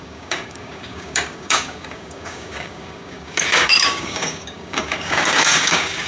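Long metal tandoor skewer clicking and scraping against a glass bowl as marinated paneer pieces are threaded onto it: a few sharp clicks, a loud cluster of ringing clicks about four seconds in, then a longer scrape near the end.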